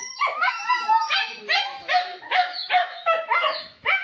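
Hunting dogs barking and yelping in quick succession, about three high-pitched yelps a second.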